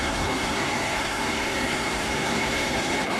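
ILIFE V5S robot vacuum running in max suction mode: a steady whirr with a thin high whine over it. A single sharp click about three seconds in.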